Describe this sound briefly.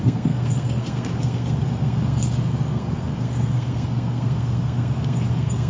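Small songbirds giving short, very high, thin call notes, scattered singly and in pairs, over a steady low hum.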